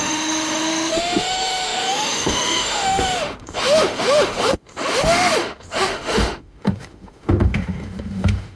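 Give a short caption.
A cordless drill-driver works the screws of a small space heater's plastic base.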